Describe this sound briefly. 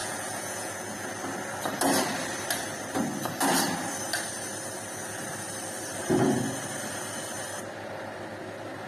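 Air-powered hand tool working on a sheet-metal frame.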